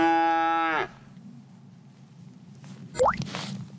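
A cow mooing: one long call that ends about a second in. A little after three seconds comes a brief, rising squeak.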